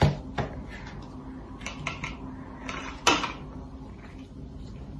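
Hand-kneading a soft yeast dough in a bowl: quiet rubbing and pressing sounds, with two sharp knocks against the bowl, one right at the start and one about three seconds in.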